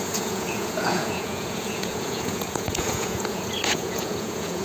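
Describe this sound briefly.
Honeybees buzzing steadily around their wild comb in a bush, with scattered sharp snaps and rustles of twigs and leaves as branches are pushed aside.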